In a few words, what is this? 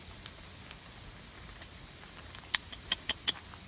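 clicks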